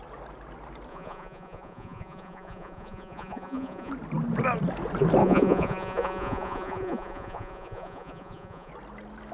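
Water bubbling and gurgling from a man held under the surface of a pool, swelling about four seconds in with a cluster of glugs and then fading away.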